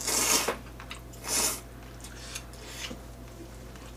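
A person slurping jjamppong noodles in two loud, airy slurps, the second about one and a half seconds in, followed by quiet chewing.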